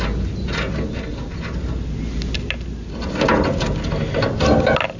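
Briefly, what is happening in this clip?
Small metal clicks, scrapes and knocks as a nut is worked off a rusty bolt on a wheelbarrow's steel frame, by hand and with a tool, after the bolt has come free.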